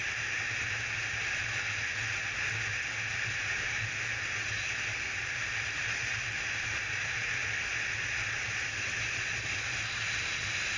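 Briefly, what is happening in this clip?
Kawasaki ZZR1400's inline-four engine pulling at a steady cruise, mixed with constant wind and road rush. The note holds even throughout, with no gear changes or revving.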